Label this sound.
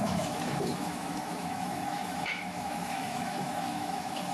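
running water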